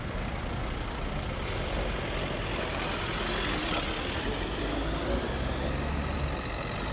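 Town street traffic: engines rumbling and tyre noise from passing cars, with a minibus driving past close by about halfway through.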